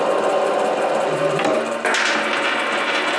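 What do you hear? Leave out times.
An SC2 mini lathe running steadily while a parting-off tool is hand-fed into a spinning 316 stainless steel workpiece.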